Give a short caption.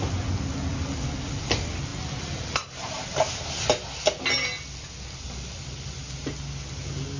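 Chilli chicken (chicken, onions and capsicum) sizzling as it is stir-fried in a wok over a gas burner, with a metal ladle clanking and scraping against the wok.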